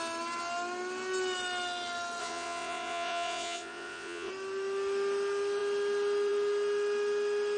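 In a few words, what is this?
router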